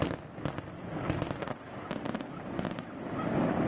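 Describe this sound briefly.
Fireworks display.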